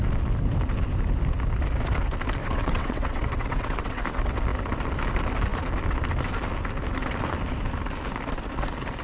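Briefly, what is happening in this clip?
Mountain bike riding down rocky singletrack: tyres rumbling and crunching over rock and gravel, with frequent rattling knocks from the bike and wind rumble on the microphone.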